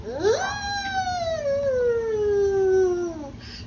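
A toddler's voice holding one long sung note for about three seconds, rising quickly at first and then sliding slowly down in pitch.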